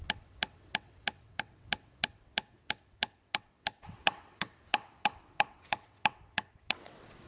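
A hammer tapping a metal sap spile into a maple tree trunk: light, evenly paced strikes, about three a second, each with a short metallic ring. The tapping stops shortly before the end.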